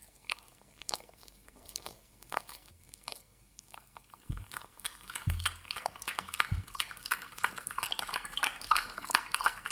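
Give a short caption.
A dog lapping and slurping a thick kibble-and-oatmeal mush from a glass mug.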